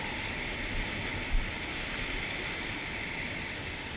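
Sea surf washing and breaking against rocks, a steady rush, with wind on the microphone and a single low thump about one and a half seconds in.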